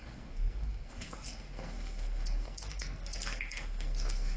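Plastic wrapper of a Pulparindo tamarind candy being torn open and crinkled between the fingers: a faint, irregular run of crackles and small clicks.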